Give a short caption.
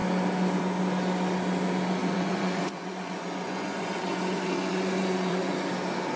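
AXYZ CNC router spindle routing a wooden sheet while its dust extraction draws off the chips: a steady hum and rushing air noise.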